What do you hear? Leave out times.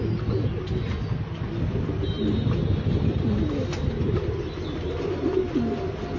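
A flock of fancy pigeons, fantails among them, cooing continuously with many coos overlapping.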